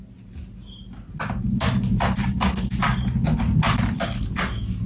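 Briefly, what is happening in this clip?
Hands pressing, poking and squeezing white toothpaste slime on a tabletop: a quick run of sticky clicks and small pops.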